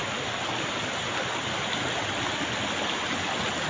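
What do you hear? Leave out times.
A shallow rocky stream rushing over stones and small rapids, with a waterfall upstream.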